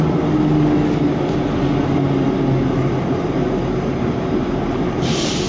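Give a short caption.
Class 158 diesel multiple unit heard from inside the carriage as it slows for a station stop.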